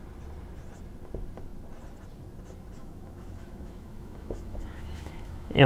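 Marker pen writing figures on a white surface: faint scratching strokes with a few light taps.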